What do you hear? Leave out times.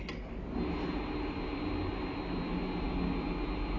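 Richpeace computerized quilting machine running.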